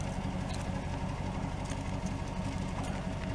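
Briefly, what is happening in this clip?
Chevrolet pickup's engine idling steadily, heard close to the tailpipe's exhaust.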